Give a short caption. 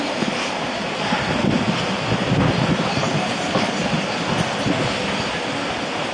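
City street noise heard from a moving bicycle: a steady traffic rumble.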